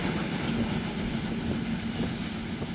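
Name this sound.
train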